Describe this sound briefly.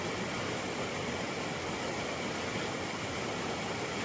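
Swollen river in flood rushing over a weir and through rapids.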